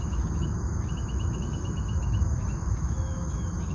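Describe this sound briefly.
Summer insects calling: a steady high-pitched trill throughout.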